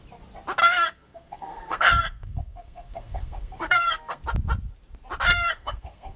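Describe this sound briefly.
A hen calling.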